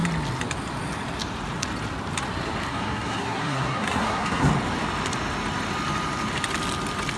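Pedal go-karts and a bike trailer rolling along an asphalt street: a steady hiss of tyre and road noise, with a brief falling tone a little past halfway.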